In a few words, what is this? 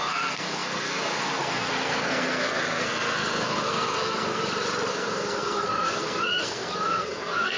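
monkey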